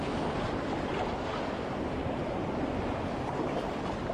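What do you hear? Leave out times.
Ocean surf breaking over a shallow reef and water washing around, with wind buffeting the action-camera microphone; steady throughout.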